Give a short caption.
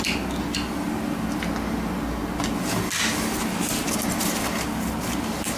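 Small scattered clicks and taps of a phone being taken apart by hand: a plastic spudger unclipping the rear camera's flex connector from the circuit board and the camera module being handled and set down.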